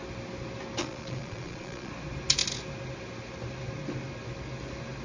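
Screws being undone with a screwdriver from the steel lid of a rack-mount transmitter case. There is a single click about a second in and a quick run of small metallic clinks about two and a half seconds in, over a faint steady hum.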